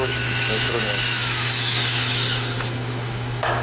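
Mini drill with a flexible shaft and glass-grinding attachment running with a steady high whine, then spinning down after being switched off: the whine falls in pitch from about a second in and fades out over the next second and a half. A single sharp click comes near the end.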